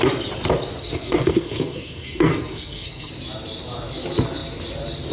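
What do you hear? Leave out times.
Cardboard box and plastic packaging being handled: rustling with scattered knocks and taps.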